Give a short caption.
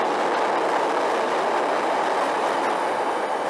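Chicago 'L' rapid-transit train passing on the steel elevated track overhead.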